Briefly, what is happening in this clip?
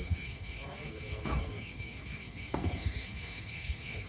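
A steady chorus of cicadas with an even, pulsing rhythm.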